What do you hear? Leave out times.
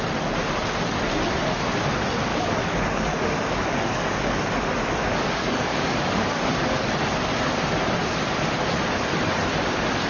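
Heavy rain pouring steadily onto wet pavement and street.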